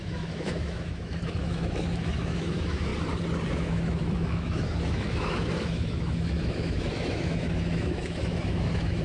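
Steady outdoor wind noise rumbling on the microphone, with a constant low hum underneath.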